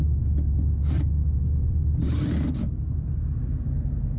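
Air-conditioning condensing unit running with a steady low hum, with a few short rustling, scraping noises as the cabinet is handled, the longest about two and a half seconds in.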